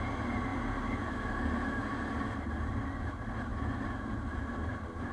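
Motorcycle engine running steadily while riding at cruising speed, a constant low drone mixed with a hiss of wind and road noise.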